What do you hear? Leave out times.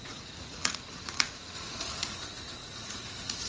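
Blue masking tape being peeled off a model rocket's body tube and fins, in short scattered tearing rips with crinkling and light clicks as the tape is pulled away and handled.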